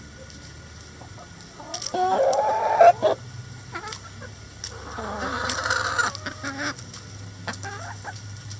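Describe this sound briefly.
Backyard chickens clucking and calling.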